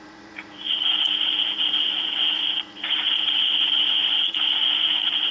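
Voicemail played back through a small phone speaker: thin, scratchy rustling noise in two long stretches with a short break, with a couple of sharp clicks. The caller's phone is still recording while it rubs or is handled, the call not ended.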